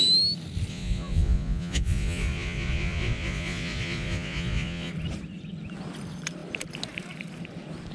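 Baitcasting reel casting a lure: the spool spins out with a short, loud rising whine. For a few seconds after that the reel handle is cranked, giving a steady fine buzzing retrieve, and a few sharp clicks follow near the end.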